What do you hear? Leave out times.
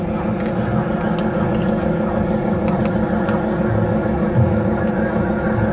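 A steady mechanical hum.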